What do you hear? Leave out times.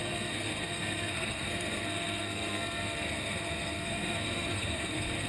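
Motorcycle running under way, heard from low beside the front wheel.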